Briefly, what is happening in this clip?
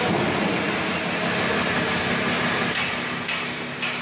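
Two-side automatic labelling machine and its bottle conveyor running, a steady mechanical hiss and rumble.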